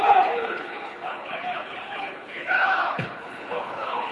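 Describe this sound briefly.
Footballers shouting and calling to one another on the pitch, with occasional sharp thuds of the ball being kicked. There is no crowd noise, as the stands are empty.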